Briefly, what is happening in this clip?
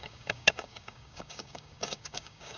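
Irregular clicks, taps and light scrapes of hands and a Phillips screwdriver fitting the screws back into a car's blower motor resistor under the dashboard.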